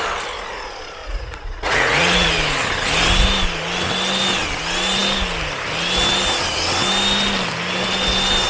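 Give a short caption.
Corded electric string trimmer with a homemade nut-clamped head and thick nylon line running and cutting grass, its motor whine rising and dipping in pitch as the line bites into the grass.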